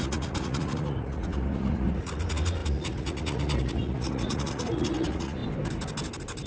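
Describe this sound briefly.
Felt-tip marker tip scratching back and forth across paper in quick, short colouring strokes, over a low background rumble.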